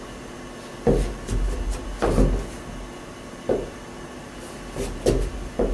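A series of about seven dull knocks and thumps, irregularly spaced, some in quick pairs; the loudest come about a second in and about two seconds in.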